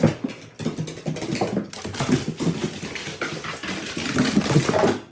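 A dog's claws clicking and scrabbling rapidly on wooden stairs as it goes down them. A short, louder burst of noise comes just before the end.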